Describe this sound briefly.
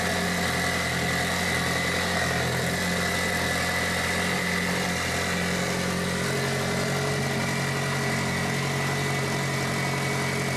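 Freshly rebuilt Mitsubishi 4G63T turbocharged four-cylinder running at a steady idle on its first start after the rebuild. A high whine over the engine note slowly rises in pitch.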